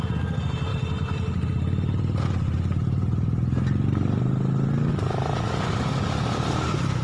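Small motorcycle engine running at low speed, heard from on the bike, its pitch rising briefly about three and a half seconds in and easing back just after five.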